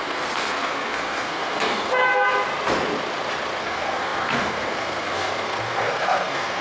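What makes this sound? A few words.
car engine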